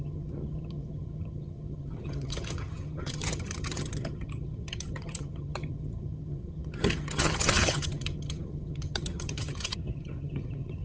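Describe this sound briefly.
A person chewing a soft dorayaki (Dora cake) with small scattered mouth clicks.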